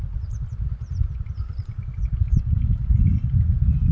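A low, uneven rumble, with faint high chirps scattered through it.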